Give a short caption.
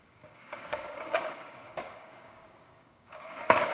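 Handling noise: two bursts of light clicking and rattling.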